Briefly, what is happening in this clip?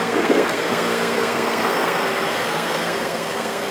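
City street traffic: a bus, cars and motor scooters running and passing, a steady wash of engine and road noise.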